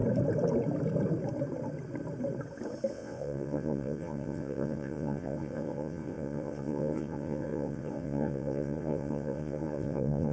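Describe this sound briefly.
Scuba regulator breathing underwater.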